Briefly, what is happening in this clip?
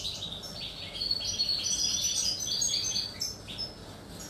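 European goldfinches singing.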